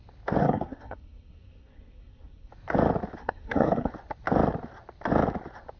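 Chainsaw being pull-started over and over without catching: five short yanks of the recoil starter, one about half a second in and then four in quick succession.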